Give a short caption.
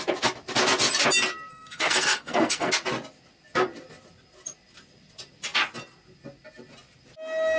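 Scattered handling clicks and knocks.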